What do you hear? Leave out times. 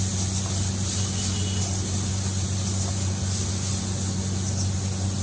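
Schezwan sauce and onions frying in oil in a wok.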